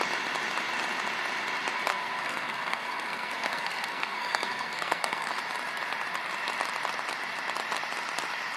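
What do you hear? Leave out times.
Work train of flat wagons loaded with track panels rolling past at a distance: a steady hiss of wheels on rail with many light clicks and rattles, slowly fading as the train draws away.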